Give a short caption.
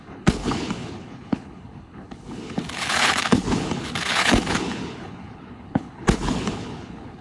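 Aerial fireworks bursting overhead.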